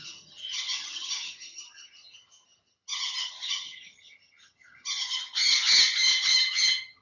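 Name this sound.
parrot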